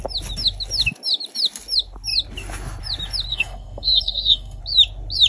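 Baby chicks peeping: a stream of short, high cheeps, each falling in pitch, several a second with only brief gaps.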